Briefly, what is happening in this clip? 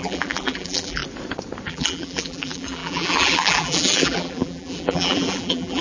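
Close-up chewing of raw red apple: wet crunching and small crackling clicks as the flesh is bitten and chewed.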